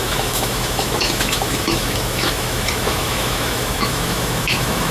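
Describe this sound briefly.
Close-miked chewing and mouth sounds of someone eating, with scattered sharp wet clicks.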